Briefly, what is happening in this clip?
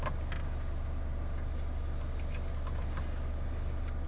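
Scattered light clicks and knocks of a small metal catch and screwdriver being worked on a wooden box lid.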